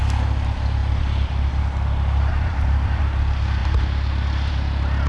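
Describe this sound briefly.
Cessna 172R Skyhawk's single piston engine and propeller running at low power while taxiing: a steady low drone.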